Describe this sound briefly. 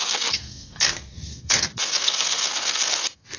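Blue waterproof P240 sandpaper rubbing and scraping as sheets are handled, in a series of separate hissing bursts broken by abrupt silent gaps.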